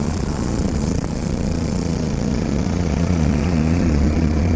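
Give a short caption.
Briggs & Stratton single-cylinder four-stroke kart engine running at race pace, heard from on board, with a hiss of spray from a wet track.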